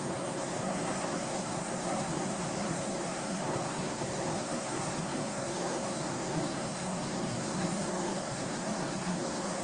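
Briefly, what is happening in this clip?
Compressed-air gravity-feed spray gun hissing as it sprays a clear coat.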